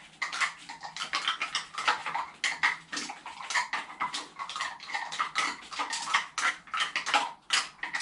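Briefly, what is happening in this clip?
Dog nosing and mouthing a pink plastic piggy bank and dropping plastic coin discs into it, making an irregular run of clicks, clatters and rattles of hard plastic.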